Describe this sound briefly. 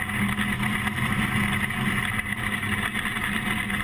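Engine of a small winged dirt-track race car running steadily as it laps, recorded onboard from the cockpit.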